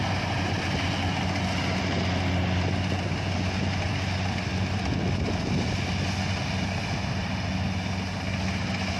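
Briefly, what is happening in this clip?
Kubota DC70 combine harvester's diesel engine running steadily while harvesting rice, a constant low hum.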